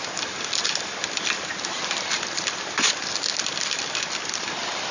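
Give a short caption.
Hand patting and rubbing a damp mud ball as it is shaped into a hikaru dorodango: faint, irregular light taps and rustles.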